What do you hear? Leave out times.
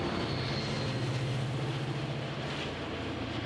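Diesel-hauled passenger train passing close.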